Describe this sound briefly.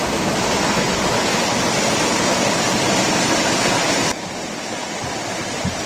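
Waterfall pouring into a rock pool: a steady rush of falling water.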